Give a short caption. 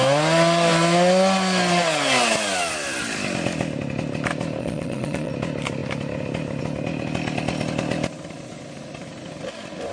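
Gas two-stroke chainsaw cutting into the base of a small tree trunk.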